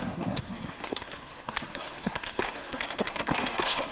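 Running footsteps on loose rocks and stony ground: irregular crunches and knocks of boots striking and scattering stones.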